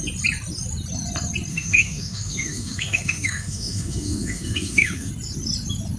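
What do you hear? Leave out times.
Small birds chirping outdoors: many short, quick downward notes over a steady high insect hiss and a low rumble.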